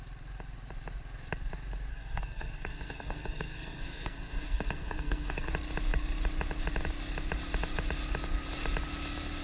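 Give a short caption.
Motorbike engine running while riding over a rough dirt road, with clatter and knocks from the bumpy surface.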